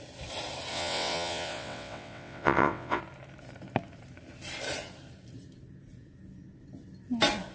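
Stir-frying in a stainless steel pot: a steady sizzle, then a loud hissing surge lasting about two seconds as a little water goes into the hot pan. A wooden spatula then knocks and scrapes against the pot several times, with one loud knock near the end, while the sizzle dies down.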